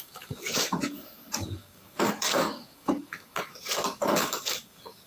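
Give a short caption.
A stack of thin white sheets and clear plastic shoe-box panels being flipped through and counted by hand: rapid, irregular clicking and rustling as each sheet is lifted and let go, with short pauses.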